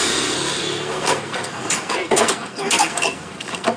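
Irregular sharp clicks and knocks as heavy speaker cabinets are handled and secured on a truck with a rope or strap. An engine-like noise fades away over the first second.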